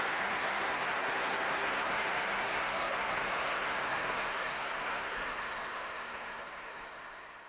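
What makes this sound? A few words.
noise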